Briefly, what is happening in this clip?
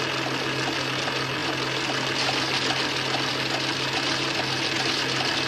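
Industrial machine drone from a film soundtrack: a steady, dense mechanical hiss and rumble over a constant low hum.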